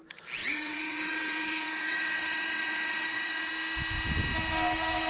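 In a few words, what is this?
rotary tool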